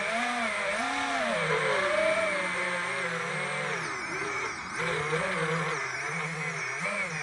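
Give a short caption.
FPV quadcopter's brushless motors whining from the onboard camera, the pitch swooping up and down constantly with the throttle.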